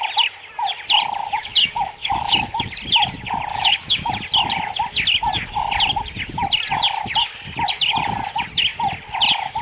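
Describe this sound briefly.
Birds calling.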